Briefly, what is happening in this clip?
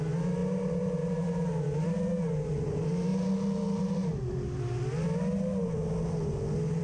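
FPV quadcopter's brushless motors and propellers buzzing, the pitch rising and falling continually as the throttle is worked.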